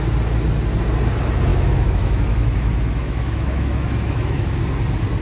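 Toyota Innova's 2.0-litre 1TR-FE four-cylinder petrol engine idling steadily with a low, even rumble.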